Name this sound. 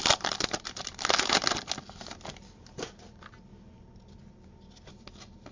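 card pack wrapper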